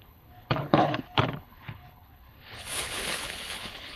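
Three quick knocks of cooking gear or food being set down and handled, then a crinkling rustle about three seconds in that fades out, like a plastic package being handled.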